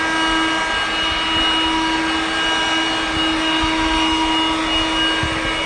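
Handheld cordless vacuum cleaner running steadily with a constant motor hum as its nozzle is moved over fabric sofa cushions.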